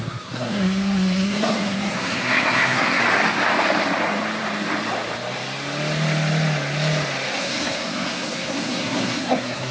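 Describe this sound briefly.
Suzuki Samurai's small four-cylinder engine revving up and down repeatedly as the 4x4 drives and spins its wheels through mud, the revs dropping away briefly a few times.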